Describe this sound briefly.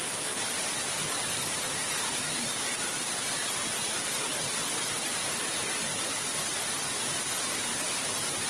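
Heavy downpour of rain: a steady, even rush with no let-up.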